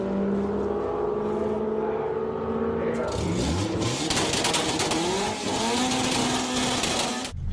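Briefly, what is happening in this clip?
Honda CRX with an H22 2.2-litre VTEC four-cylinder, naturally aspirated, accelerating flat out down a drag strip. Its engine note climbs and falls back at each upshift.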